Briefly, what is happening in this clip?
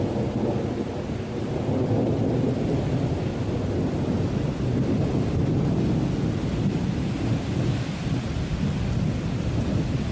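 Thunder rumbling over steady rain.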